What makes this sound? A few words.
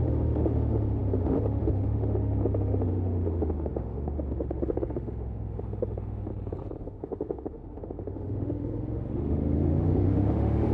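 motorcycle engine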